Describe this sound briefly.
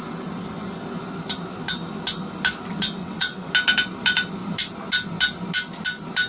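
Hand hammer striking a spring fuller on an anvil to forge fullers into a red-hot flat steel bar.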